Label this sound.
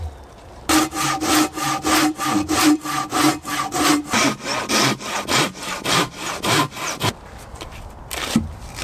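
hand saw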